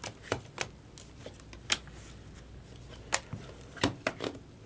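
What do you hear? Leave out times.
Stiff chrome trading cards being flipped one at a time off a stack held in the hand.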